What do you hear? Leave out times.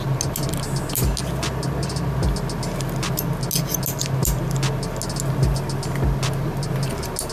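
Small metal clicks and scrapes, irregular and scattered: the steel clamp collar around a nitro engine's piston sleeve is being handled and its clamp screw turned with an Allen key to pinch the sleeve tighter. A steady low hum runs underneath.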